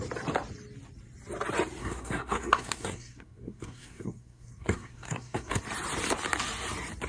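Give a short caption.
Paper instruction sheets and plastic packaging rustling and crinkling as a cardboard product box is unpacked by hand, with scattered clicks and taps of parts being handled.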